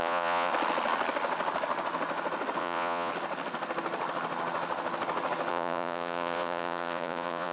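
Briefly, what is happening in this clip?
Bell 206 LongRanger turbine helicopter flying close by, its rotor and engine making a steady, loud noise.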